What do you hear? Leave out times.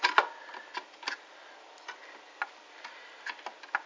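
Scattered small plastic clicks and taps as a Corsair RAM stick is pressed and rocked into a motherboard memory slot. The slot's end latch has not been opened, so the module will not seat fully.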